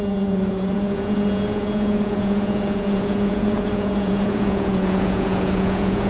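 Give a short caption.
Quadcopter's electric motors and propellers humming at a steady pitch, heard from the onboard camera with wind rush.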